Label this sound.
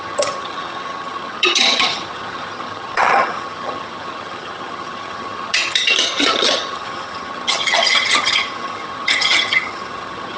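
glass jar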